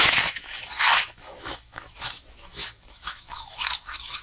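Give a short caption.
Crunching bites and chewing of a block of moulded, coloured frozen ice close to the mouth, with brittle crackling between the bites.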